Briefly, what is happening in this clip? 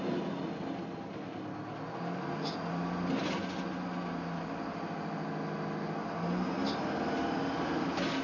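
Madill 071 tower yarder's diesel engine running, heard from inside the cab.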